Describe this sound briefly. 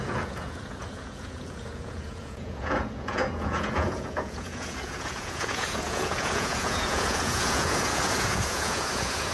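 Doosan crawler excavator's diesel engine running under load with a steady hum, its bucket knocking and scraping on rock several times.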